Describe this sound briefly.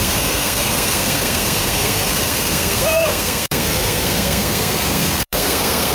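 Waterfall pouring over a rock ledge into a pool: a steady rush of falling water, cut off for an instant several times.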